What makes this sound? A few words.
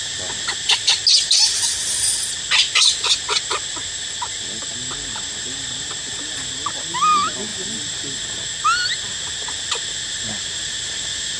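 monkey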